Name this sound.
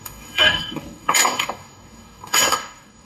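pie dish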